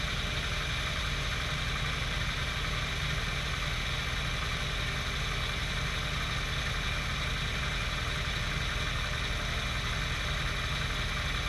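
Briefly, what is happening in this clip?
Proxxon PD 250/e mini metal lathe running at regular turning speed, a steady hum with a whine of several steady tones, during a light deburring pass along a freshly cut external thread.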